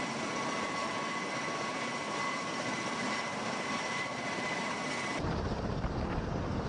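MV-22 Osprey tiltrotor running on the ground with its rotors turning: a steady rush of rotor and engine noise with a high, steady turbine whine. About five seconds in, the sound cuts to a duller, heavier rumble with the rotor downwash buffeting the microphone.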